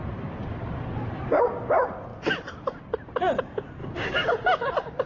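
A man imitating a dog: two loud barks about one and a half seconds in, then a run of shorter barks and bursts of laughter.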